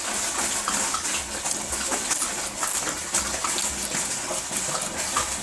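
Eating sounds of a person chewing and smacking his lips while eating by hand: a run of small, irregular wet clicks.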